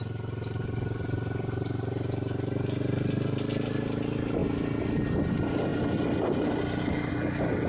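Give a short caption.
Quad bike (ATV) engine running at a steady pace.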